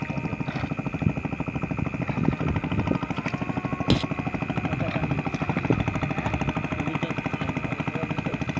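A small engine running steadily with a rapid, even thudding beat of about ten a second, under a steady high whine. A single sharp click about halfway through.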